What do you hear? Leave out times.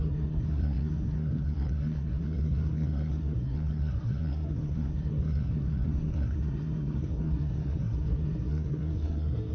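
Inside the cabin of a Fokker 100, the Rolls-Royce Tay turbofan engines run at low power as a steady low drone.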